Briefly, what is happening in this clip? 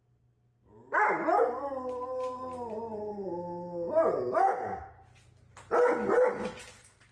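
Alaskan Malamute howling.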